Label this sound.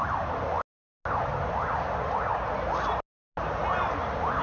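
siren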